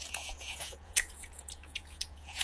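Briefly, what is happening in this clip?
Crawfish shells cracking and crunching as they are peeled by hand, mixed with close-miked biting and chewing.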